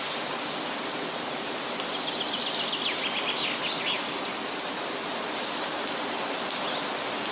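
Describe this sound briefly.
Steady outdoor background noise by a lake.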